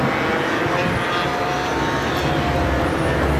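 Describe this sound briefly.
Steady outdoor rumble and hiss of wind on the microphone.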